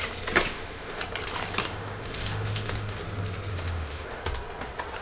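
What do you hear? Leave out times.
Plastic shrink wrap on a trading-card hobby box crinkling and tearing as it is slit and pulled off, with scattered small clicks and rustles of cardboard and packs being handled.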